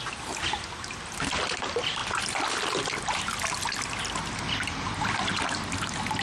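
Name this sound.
water splashing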